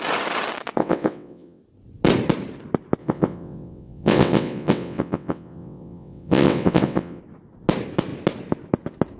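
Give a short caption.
Aerial fireworks going off shot after shot.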